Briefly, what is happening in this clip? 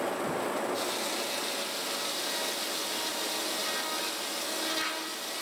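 Antique circular sawmill running steadily, its power unit and big spinning blade making a constant din.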